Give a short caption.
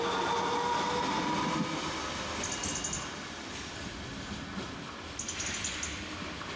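A Bombardier Flexity Swift tram passes close by with wheels rumbling on the rails and a steady electric motor whine.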